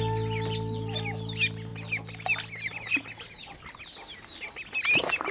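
Ducklings peeping: many short, high calls that overlap and fall slightly in pitch, growing busier after about five seconds. A guitar chord fades out under them over the first three seconds or so.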